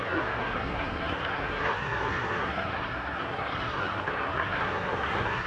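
Water jets of a small garden fountain splashing steadily into the basin.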